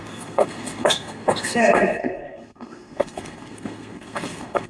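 Quick light thumps, about two or three a second, of a person skipping in place without a rope, feet landing on a wooden floor.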